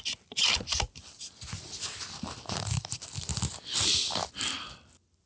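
A run of sharp clicks and knocks with rustling handling noise in between, loudest near the start, breaking off into dead silence shortly before the end.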